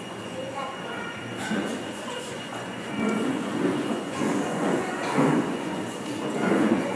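Indistinct voices and shuffling in a large hall, growing louder from about two and a half seconds in, over a steady high-pitched whine.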